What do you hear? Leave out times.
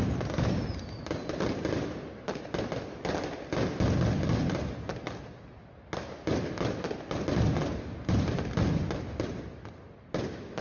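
Mascletà firecracker barrage: a rapid, continuous rattle of sharp bangs.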